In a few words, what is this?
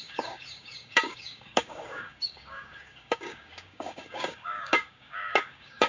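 ladle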